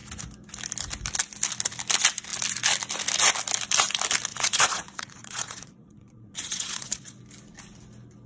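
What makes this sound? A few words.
card pack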